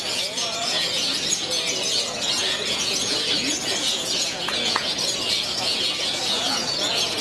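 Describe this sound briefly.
Caged long-tailed shrikes (cendet) singing all at once in a dense, unbroken chatter of chirps and calls, with a faint murmur of voices beneath.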